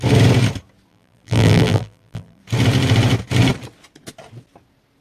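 Industrial sewing machine stitching upholstery fabric in three short runs, each lasting under a second, with short pauses between them. A few faint clicks follow near the end.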